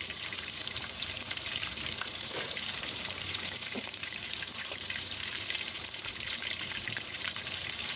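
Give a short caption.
Floured black sea bream trimmings deep-frying in hot oil: a steady, dense sizzling hiss with fine crackles.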